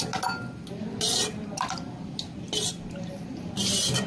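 Thick, set falooda mixture being poured into a glass, landing in wet plops and splashes, with several short sharp clicks near the start and again about two seconds in.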